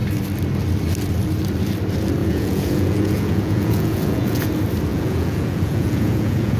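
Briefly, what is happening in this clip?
A steady low rumble, with a few sharp clicks of apple snail shells knocking together as a gloved hand stirs them in a basin of water.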